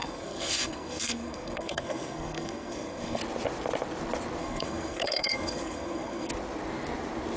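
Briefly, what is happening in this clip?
Irregular clicks, taps and short scrapes of an antique Willcox & Gibbs hand-crank sewing machine being handled at its crank and wheel.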